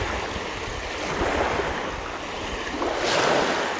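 Small waves washing up onto a sandy shore, swelling twice, about one and a half seconds in and again near the end, with a low rumble of wind on the microphone.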